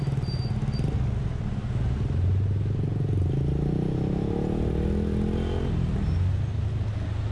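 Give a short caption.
Motorcycle engine running while riding in city traffic.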